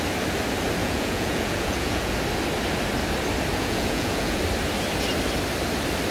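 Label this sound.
river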